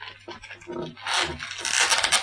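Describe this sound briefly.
Cardboard box of A4 laminating pouches being handled.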